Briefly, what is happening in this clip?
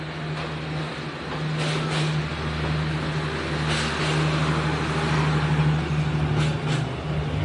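A model train rolls along the track with light clicks.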